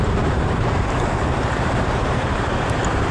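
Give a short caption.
Motorcycle engine running as the bike rolls slowly over a rocky dirt track, mixed with the steady rush of a white-water river alongside and wind noise on the microphone.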